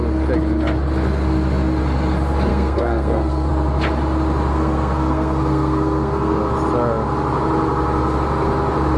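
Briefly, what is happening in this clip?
Rollback tow truck's engine running steadily at idle, a constant low hum with voices talking over it.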